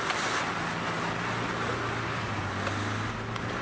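A 4x4's engine runs at steady revs while muddy water splashes and sprays against the body and windshield, with occasional sharp slaps of mud, heard from inside the cab.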